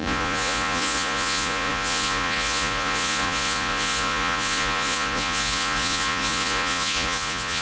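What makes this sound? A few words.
spray can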